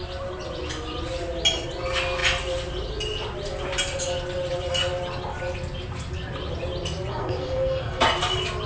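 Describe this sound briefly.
Metal spoons clicking and scraping against plates as several people eat, in scattered light clinks.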